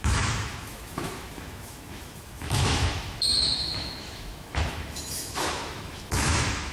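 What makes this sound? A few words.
basketball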